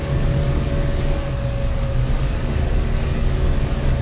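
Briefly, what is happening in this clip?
Car driving, heard from inside the cabin: a steady low engine and road rumble.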